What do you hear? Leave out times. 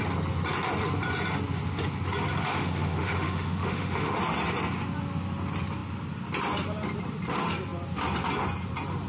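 LiuGong crawler excavator's diesel engine running steadily under load, with repeated clanking and scraping from the bucket as it digs soil and tree roots.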